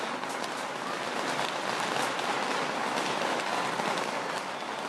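Strings of firecrackers going off in a dense, continuous crackle, with a few louder cracks standing out every second or so.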